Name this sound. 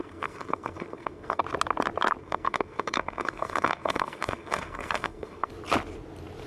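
rustling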